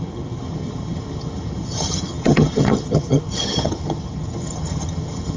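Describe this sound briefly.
Cardboard trading-card boxes handled on a table.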